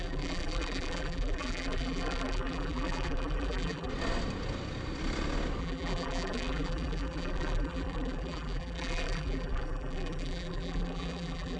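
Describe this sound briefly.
Dirt bike's single-cylinder four-stroke engine revving up and easing off again and again as it is ridden over a rough trail, heard from on the bike itself, with several short loud knocks along the way.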